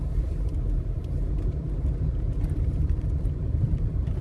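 Steady low rumble heard from inside a car driving slowly along an uneven, patched asphalt street: engine and tyre noise with a few faint light clicks.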